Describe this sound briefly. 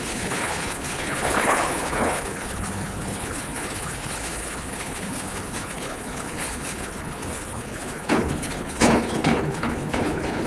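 Steady rustling hiss of a swarm of desert locusts flying and crawling over a rooftop.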